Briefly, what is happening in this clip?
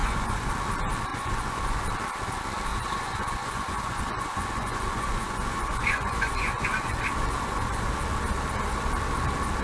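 In-car driving noise picked up by a dashcam at low speed: a steady run of engine and road noise under a constant high-pitched whine.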